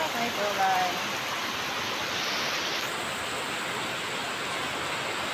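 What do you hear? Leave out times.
Heavy rain pouring down steadily onto a flooded street.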